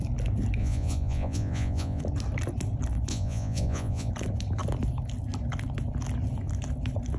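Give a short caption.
A beagle licking whipped cream and smacking its lips.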